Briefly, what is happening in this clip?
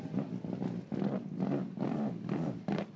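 Rally car engines passing one after another at parade pace, revving up and falling away.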